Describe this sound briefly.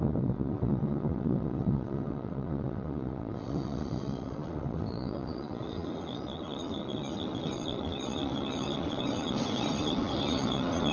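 Irish Rail 2600 Class diesel multiple unit, with Cummins NTA-855 underfloor engines, running into the platform.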